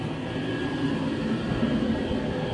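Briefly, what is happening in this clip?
Steam shrink tunnel line running: a steady mechanical noise from the conveyor, the tunnel's exhaust fan and its steam zones.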